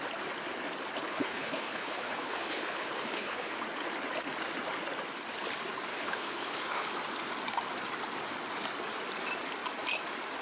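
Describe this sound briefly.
Shallow river water rushing steadily over stones, with a few short sharp knocks or splashes.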